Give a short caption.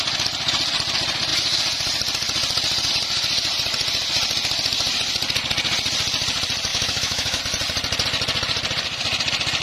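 Homemade engine-driven circular sawmill running steadily, its large blade ripping a teak log lengthwise into rafters, with the engine's fast even beat under the hiss of the cut.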